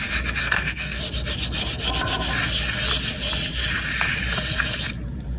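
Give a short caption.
A hand rubbing the back of a sheet of paper laid over an inked relief-printing block, burnishing it to transfer the ink.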